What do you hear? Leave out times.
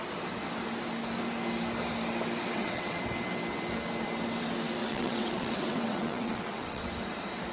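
Several robot vacuums, a Shark and an Ecovacs Deebot among them, running at once: a steady whir of suction fans and brushes, with a low motor hum and a thin high whine over it.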